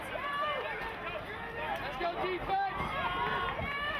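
Many indistinct voices calling and talking at once across an outdoor lacrosse field, players and onlookers overlapping with no single clear speaker.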